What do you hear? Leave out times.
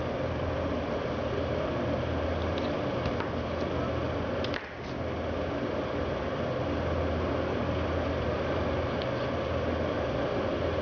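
A steady mechanical hum, with scattered clicks and light rattles of hard plastic parts being handled and fitted together.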